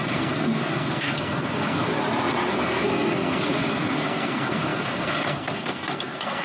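Sesame-battered banana fritters deep-frying in a wide pan of hot oil: a steady sizzle. Near the end, a quick run of sharp clicks as metal tongs knock against the pan.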